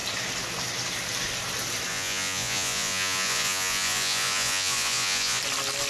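Two whole red snapper sizzling in hot oil in a nonstick frying pan: a steady crackling hiss that grows a little louder about three and a half seconds in. A low steady hum runs under it.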